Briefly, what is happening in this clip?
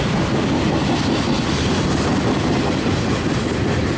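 Double-stack intermodal container cars of a CSX freight train rolling past: a loud, steady rumble of steel wheels on the rails.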